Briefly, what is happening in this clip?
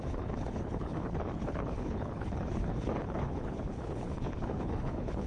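Wind buffeting the microphone from a moving train, over the steady low rumble of the train running along the track.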